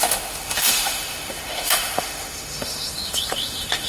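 Small birds chirping faintly, a quick run of short high chirps in the second half. A few sharp clicks come before it.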